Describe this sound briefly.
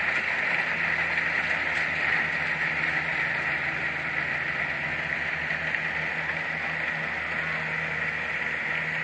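Kubota DC-60 combine harvesters running steadily while harvesting rice.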